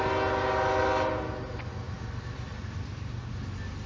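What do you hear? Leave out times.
Approaching CSX freight train: the diesel locomotive's rumble grows steadily louder, and its air horn sounds two long blasts.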